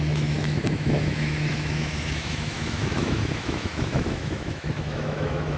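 Ride aboard an open-air Doppelmayr cabriolet gondola cabin running along the haul rope: a steady low hum under rushing wind noise on the microphone.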